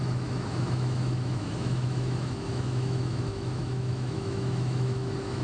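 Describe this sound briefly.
The four Lycoming LF507 turbofans of an Avro RJ100, heard from inside the cabin while the aircraft taxis.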